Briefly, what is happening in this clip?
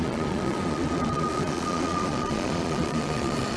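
Two Melbourne Metro electric suburban trains, a Comeng set on the near track and a Siemens set at the platform, rolling through the station with a heavy rumble of wheels on rail.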